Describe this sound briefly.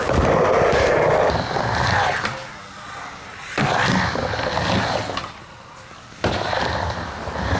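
Skateboard wheels rolling on a wooden vert ramp.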